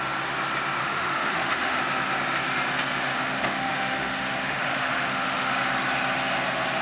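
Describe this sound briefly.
John Deere 240 skid steer loader's diesel engine running steadily as the machine drives and works over loose dirt, with a few short sharp knocks.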